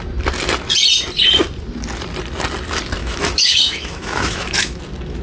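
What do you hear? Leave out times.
Clear plastic packaging bag crinkling in short, irregular bursts as it is opened and handled, over a low steady hum.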